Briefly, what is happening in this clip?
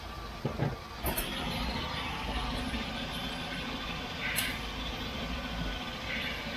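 Boat's V8 454 engine idling steadily, with a few light metallic clicks as the carburettor throttle linkage is worked by hand.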